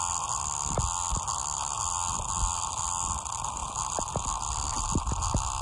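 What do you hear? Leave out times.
A broken loudspeaker driver, its dust cap dented and surround torn, is driven hard with a bass-heavy track. It gives a deep throbbing bass under a steady buzzing hum.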